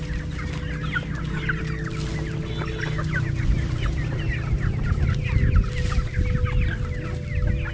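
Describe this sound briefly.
A flock of free-range chickens feeding on scattered rice, many birds clucking and peeping at once in a dense, overlapping chatter. Steady held tones step slowly up and down in pitch underneath.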